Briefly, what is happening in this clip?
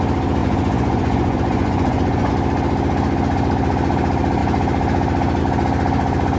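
Brick extruding machine's engine running steadily, a loud, even mechanical drone with a couple of faint clicks.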